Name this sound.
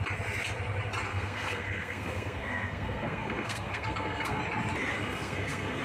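engine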